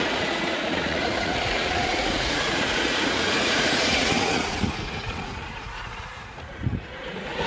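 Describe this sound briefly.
Traxxas UDR RC truck driving hard on loose ground: the whine of its brushless motor and the scrabble of tyres on grit and gravel surge several times as the throttle is worked.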